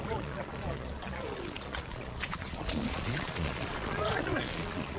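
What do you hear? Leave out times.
Many people's voices chattering and calling over a steady low rumble and wash of shallow sea water at the shoreline.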